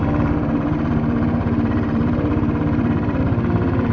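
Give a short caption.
Motorcycle engine running steadily while riding.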